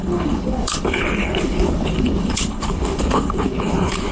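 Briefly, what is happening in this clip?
Close-up mouth sounds of a person eating spicy pork curry with rice: chewing and biting.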